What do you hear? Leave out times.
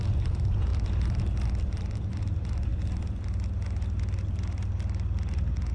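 Wind buffeting the microphone, a steady low rumble, over a fast faint ticking from a fishing reel being cranked slowly during a lure retrieve.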